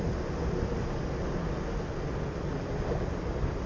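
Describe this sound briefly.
Jeep driving along a dirt road: the engine runs steadily under a low rumble of tyres on gravel and wind.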